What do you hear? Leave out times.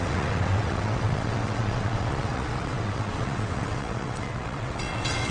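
Loram rail grinding train grinding the rails as it moves along the track: a steady low engine drone under a noisy hiss.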